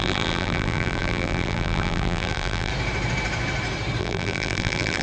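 Steady low rumble of a vehicle engine running in the background, with no distinct knocks or clicks.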